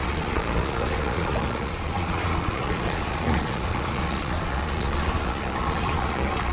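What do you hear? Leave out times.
Steady trickle of water running into a large fish tank's surface.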